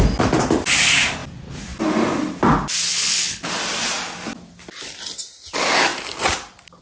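Cardboard box being handled and unpacked: two heavy thumps, about half a second and two and a half seconds in, as the box is set down on a wooden table, then the scraping and rustling of the cardboard lid and packaging being opened.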